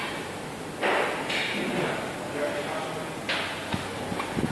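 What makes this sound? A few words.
voice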